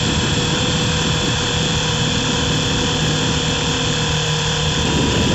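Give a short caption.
Mini RC helicopter's small electric motor and rotors, heard up close from its onboard camera.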